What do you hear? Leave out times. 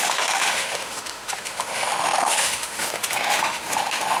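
Small skateboard's wheels rolling over rough, cracked asphalt in short gritty runs, swelling and fading several times, with a few sharp clacks of the board.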